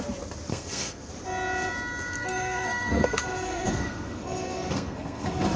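Berlin U-Bahn train running on the U9, with steady high electrical tones over the rumble and a lower tone that pulses on and off about once a second. A low thump comes near the end.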